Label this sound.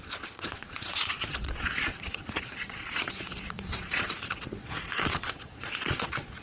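clay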